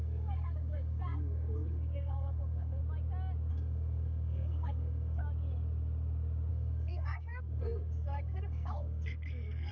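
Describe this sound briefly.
Jeep engine idling steadily close by, a low even hum with no revving.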